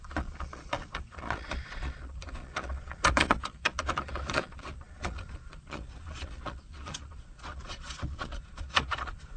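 Irregular clicks and taps of a hand screwdriver working the screws on top of a car stereo in the plastic dash, with a quick cluster of sharper clicks about three to four and a half seconds in.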